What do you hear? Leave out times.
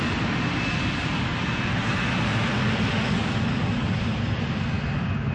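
Jet aircraft engines running at high power, with a deep rumble.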